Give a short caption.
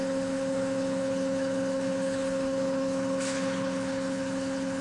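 Steady machine hum from a structural test rig's equipment, holding several fixed pitches.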